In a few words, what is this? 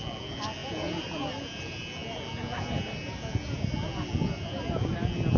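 sound system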